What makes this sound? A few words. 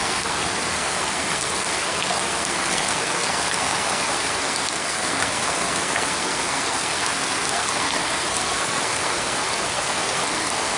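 hiss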